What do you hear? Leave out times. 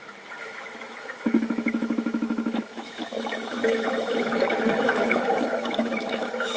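A scuba diver breathing through a regulator underwater: two long stretches of bubbling exhaust, each with short buzzing bursts and a hiss from the regulator.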